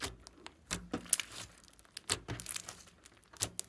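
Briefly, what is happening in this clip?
Hands squeezing and stretching soft, sticky slime: a run of sharp, wet crackles and clicks as it is kneaded and pulled.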